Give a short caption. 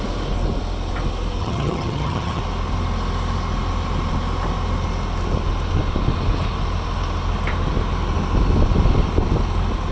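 Caterpillar 963C track loader's diesel engine idling steadily: a continuous low rumble with a faint steady whine.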